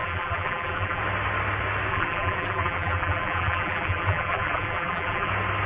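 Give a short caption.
Steady radio static hiss on the Apollo 11 air-to-ground voice link while the channel is open with nobody talking, with a thin steady tone and a low hum under it.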